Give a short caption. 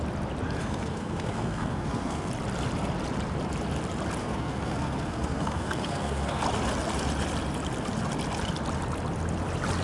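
Pool water splashing and sloshing from a swimmer doing breaststroke kicks and pulls, picked up at the water's surface.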